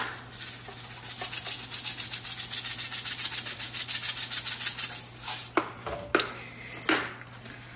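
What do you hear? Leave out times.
Plastic shaker of ranchero seasoning being shaken over raw ribs, the granules rattling in rapid, even shakes.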